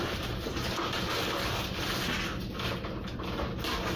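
Plastic poly mailer bag rustling and crinkling as it is handled, with a light click about a second in and another near the end.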